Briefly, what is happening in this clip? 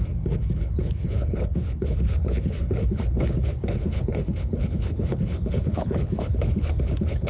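Mercedes OM616 four-cylinder diesel idling with an even, fast clatter while it runs on diesel-purge solvent drawn from a container.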